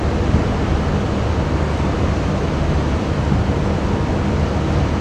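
Steady low drone of a push tug's diesel engines driving a loaded barge convoy, with a constant hum of low tones under a noisy wash.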